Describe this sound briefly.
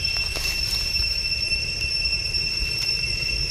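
Steady, high-pitched insect drone over a low rumble, with a few faint crackles and ticks of dry leaf litter as the monkeys move over it.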